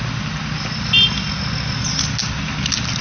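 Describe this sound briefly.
A few sharp clicks and taps as a small clay stove is tended by hand.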